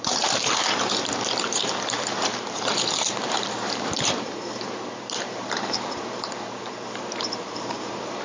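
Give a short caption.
Plastic bag of polyester fiberfill crinkling and rustling as hands pull out and tear off small tufts of stuffing, in irregular bursts with short pauses.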